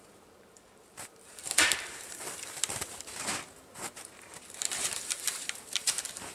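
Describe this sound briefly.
Footsteps in snow and spruce boughs rustling as a person moves through them, in several irregular bursts of crunching and brushing with short pauses between.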